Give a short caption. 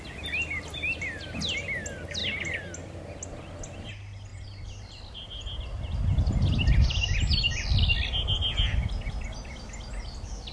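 Birds chirping and calling repeatedly in short notes and quick downward sweeps.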